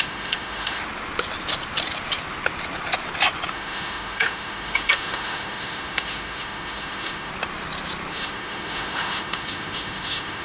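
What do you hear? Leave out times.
Irregular light clicks, taps and scrapes of a knife working bamboo by hand, with a few sharper knocks among them.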